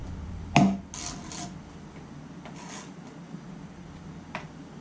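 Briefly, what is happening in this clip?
Small hand wrench and socket clicking and clinking on the steel oil pan bolts of a Jeep 4.0 inline-six as they are run in and tightened.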